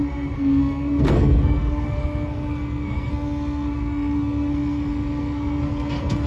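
Rear-loader garbage truck's packer cycling: a steady hydraulic hum with the engine held at raised speed. A single sharp crack about a second in, as the bulky load is crushed.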